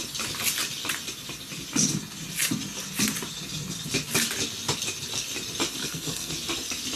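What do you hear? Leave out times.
A black kitten's paws and claws tapping and clicking irregularly on a hard wood-look floor as it moves about.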